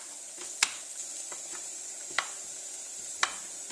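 Carrot sticks sizzling in a non-stick frying pan, with a few sharp knocks of a wooden spoon against the pan as they are stirred, the loudest about a second in.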